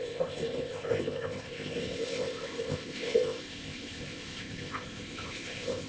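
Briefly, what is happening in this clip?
Bathroom tap running steadily into a sink.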